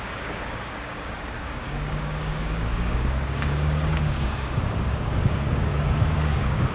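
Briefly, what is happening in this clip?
Car driving on city streets: low road and engine rumble with wind buffeting the microphone.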